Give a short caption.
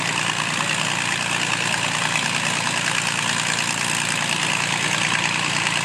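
Vintage biplane's piston engine idling steadily on the ground, its wooden propeller turning.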